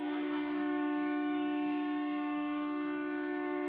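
A loud, steady horn-like blast of two pitches sounding together, held unbroken for about four seconds.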